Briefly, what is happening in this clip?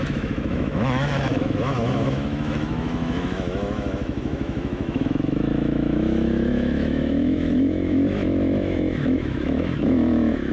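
KTM 350 EXC-F's single-cylinder four-stroke engine pulling under load off-road, its revs rising and falling with the throttle.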